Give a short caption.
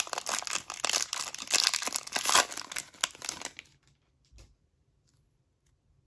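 Foil wrapper of an Upper Deck hockey card pack being torn open and crinkled by hand.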